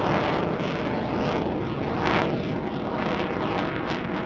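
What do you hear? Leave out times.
F-22 Raptor fighter jet's twin Pratt & Whitney F119 turbofans roaring overhead.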